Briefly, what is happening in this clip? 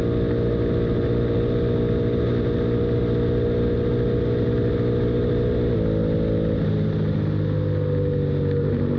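Honda CRF1000L Africa Twin's parallel-twin engine running hard in sixth gear at around 190 km/h, a steady drone.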